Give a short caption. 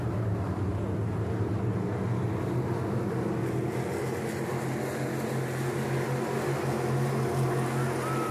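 Pack of Crate Sportsman dirt-track race cars running laps, their V8 engines making a loud, steady drone.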